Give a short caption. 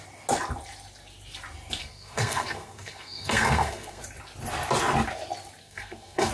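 A hand squishing raw chicken pieces through a spice marinade in a metal bowl.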